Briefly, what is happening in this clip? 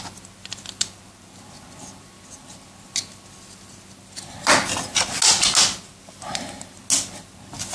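Small plastic construction bricks being handled and snapped together: scattered sharp clicks.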